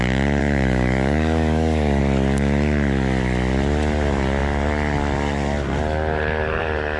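Four-stroke single-cylinder dirt bike engine revving up and down under load as it climbs through snow, its pitch rising and falling about once a second.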